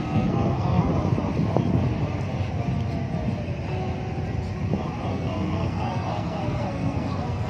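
Outdoor ambience recorded on a smartphone's microphone: a steady low rumble with the distant voices of people gathered around.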